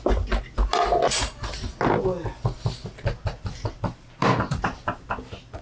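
Clicks and knocks of hand work at a wooden kitchen table, with voices talking in the background.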